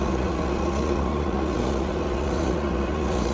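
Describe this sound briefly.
Oscillating drum sander running steadily with a constant hum and whine, its abrasive sleeve sanding the edge of a curved wooden board.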